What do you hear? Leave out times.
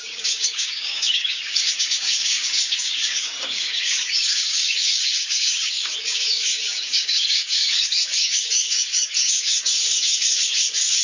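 A flock of budgerigars chattering loudly and without a break, many birds calling at once in a dense wash of short chirps and warbles.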